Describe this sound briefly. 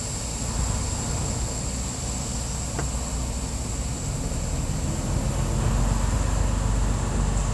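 Semi-truck diesel engine idling, heard inside the cab.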